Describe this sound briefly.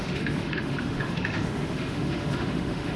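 Pot of broth at a rolling boil on the stove: steady bubbling with many scattered pops and a low rumble underneath.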